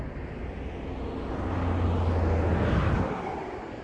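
A road vehicle passing close by: a broad engine and tyre noise with a low rumble underneath, swelling to its loudest about three seconds in and then fading away.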